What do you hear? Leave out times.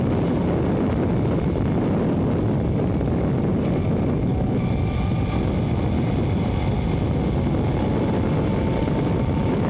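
Suzuki SV650's V-twin engine running at road speed under heavy wind rush on the bike-mounted microphone, its pitch drifting gently up and down.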